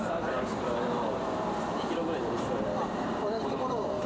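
Indistinct voices talking over the steady running noise of a commuter train, heard from inside the car.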